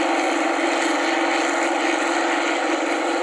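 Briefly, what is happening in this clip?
New Holland 8060 combine harvester running steadily while cutting rice: an even engine and machinery drone with a strong low hum and a hiss over it, unchanging throughout.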